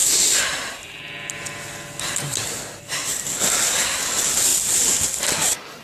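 A frightened young woman gasping and breathing hard, with a held, whimpering moan lasting about two seconds, followed by rough, hissing breaths.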